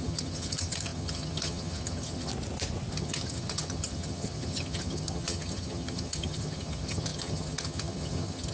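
Fire crackling: a steady low rumble with sharp pops at irregular intervals, the loudest about two and a half seconds in.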